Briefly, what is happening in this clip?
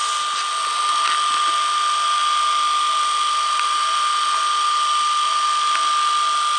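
Open VHS deck of a Philips DVD755VR DVD/VCR combo running in play: a steady mechanical whir with a constant high whine and a few faint ticks.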